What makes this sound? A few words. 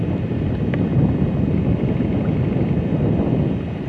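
wind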